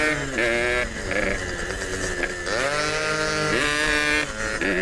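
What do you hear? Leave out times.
Yamaha RX King's two-stroke single-cylinder engine under way, heard from the rider's seat: the pitch climbs as it accelerates, several times over, and falls back between climbs as the rider shifts or eases off.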